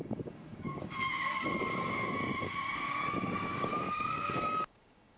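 Motorcycle engines rumbling. About half a second in, a motorcycle tire starts squealing in a burnout: a steady high screech that rises slightly in pitch and grows louder for about four seconds, then cuts off suddenly.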